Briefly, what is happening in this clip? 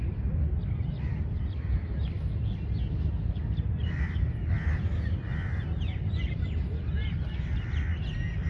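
Birds calling outdoors.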